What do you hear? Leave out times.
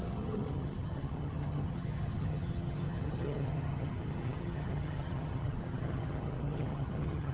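Steady riding noise from a bicycle on city streets: a low rumble of wind and road with car traffic around.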